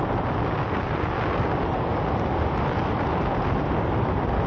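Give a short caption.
Steady rush of airflow over the microphone during paraglider flight.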